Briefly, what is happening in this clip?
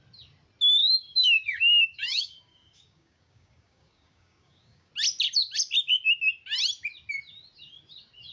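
Male oriental magpie-robin singing.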